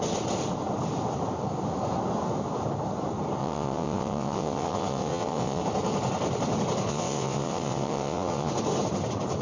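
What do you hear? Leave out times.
Indian Railways passenger train running, heard from the open door of a coach: a loud, steady noise of wheels on the rails and the moving coach.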